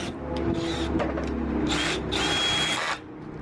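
Cordless drill running in short bursts, spinning the polishing-pad adapter in its chuck, with a few clicks along the way; it stops about three seconds in.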